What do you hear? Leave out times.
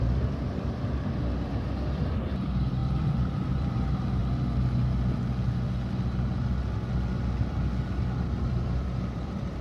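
Komatsu D31P bulldozer's diesel engine running steadily under load.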